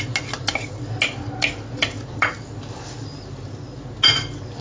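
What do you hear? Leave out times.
Wooden spatula stirring and tossing wet instant noodles in a non-stick pan: irregular clicks, knocks and scrapes as the spatula hits the pan, over a low steady hum.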